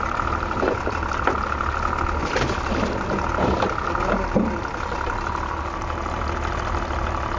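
Yamaha outboard motor idling steadily while the boat sits still, with a few light clunks about halfway through.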